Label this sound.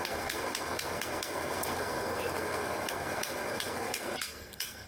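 tapping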